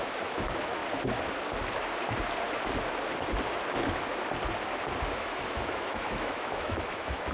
001 - Footsteps Over Wooden Bridge
Bridge, Foley, Walking, Field-Recording, Footsteps, Wooden